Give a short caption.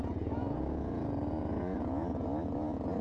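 Yamaha YZ125 two-stroke dirt bike engine running at low speed with a steady rapid pulse.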